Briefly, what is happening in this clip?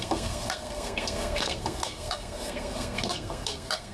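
Metal ladle scraping and striking a steel wok as fried rice is stir-fried, over a steady sizzle.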